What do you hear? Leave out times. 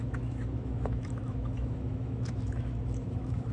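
A person chewing food, with small wet mouth clicks scattered throughout.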